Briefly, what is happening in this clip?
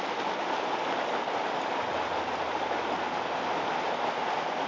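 Mountain creek rushing over rocks and small drops: a steady, even whitewater rush.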